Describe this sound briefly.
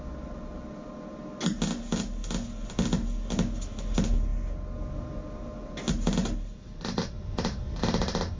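A MIG welder tack-welding steel plate, the arc crackling in two stretches of short bursts.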